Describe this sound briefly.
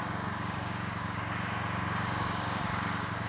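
Small gas engine of a pressure washer running steadily.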